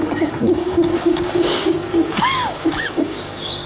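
Several people laughing with their mouths closed, stifled, pulsing laughter with short rising and falling squeaks.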